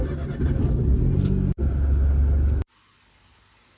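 Car engine starting and running, heard from inside the cabin, with strong low rumble. It breaks briefly once and then cuts off suddenly, leaving faint room hiss.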